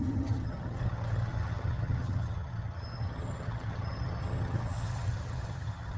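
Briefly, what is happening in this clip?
Nissan Diesel KG48U truck crane's 12.5 L Nissan PF6TB turbocharged intercooled diesel engine running steadily as the crane is driven, a deep low drone throughout.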